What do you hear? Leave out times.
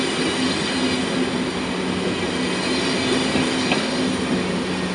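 Passenger train of SBB coaches rolling slowly over the station tracks: steady running noise and a low hum, with thin high wheel squeal throughout and a little clatter over the rail joints.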